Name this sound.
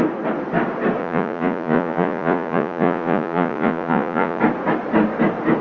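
steam locomotive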